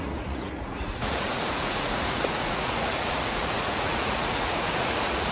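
Steady rushing noise, an even hiss across the whole range that comes in abruptly about a second in, replacing a muffled low hum.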